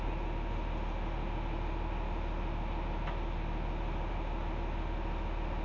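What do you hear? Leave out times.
John Deere 4640 tractor's six-cylinder diesel engine idling steadily, with a few sharp metallic clicks as the planter's hydraulic hose couplers are handled.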